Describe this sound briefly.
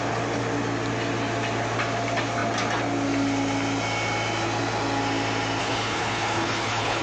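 Tata Hitachi tracked excavator's diesel engine running with a steady hum as it digs.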